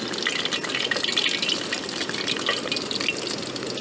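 An empanada frying in hot oil in a steel pan, the oil sizzling steadily with many small crackles and pops.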